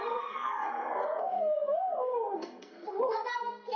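A long howl that wavers and slides down in pitch over about three seconds.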